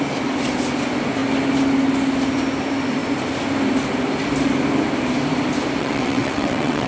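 Steady mechanical hum with a constant hiss over it, the running noise of a large hall's ventilation or air-conditioning.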